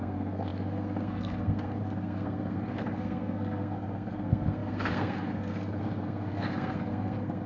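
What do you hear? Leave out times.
A boat's motor runs steadily with a low, even drone. Over it come a few brief rushes of splashing water.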